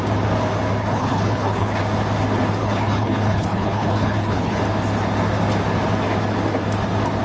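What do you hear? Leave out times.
Electric train standing still, its onboard equipment giving a steady low hum with a few faint constant higher tones.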